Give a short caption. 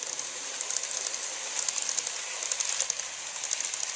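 Model railway train running on its track: a steady hiss of wheels and motor while it passes close.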